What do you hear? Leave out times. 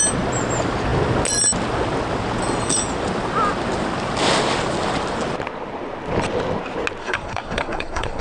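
A bundle of metal tent pegs clinking: three short ringing chinks over a steady rustling hiss.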